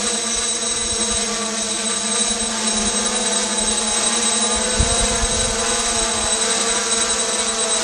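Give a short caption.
Hexcopter's six electric motors and propellers buzzing overhead, the pitch wavering as it holds against strong wind.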